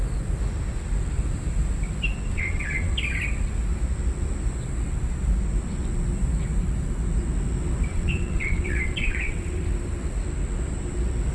行天宮, Beitou District, Taipei City - birds, Aircraft flying through